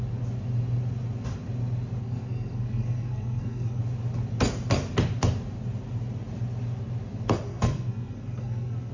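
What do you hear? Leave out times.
Steady low hum of kitchen machinery.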